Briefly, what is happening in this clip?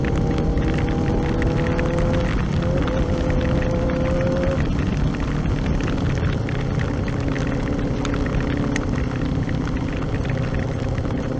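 Kawasaki Ninja 400's parallel-twin engine running under way.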